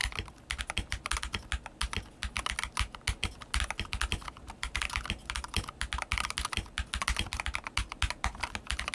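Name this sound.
mechanical keyboard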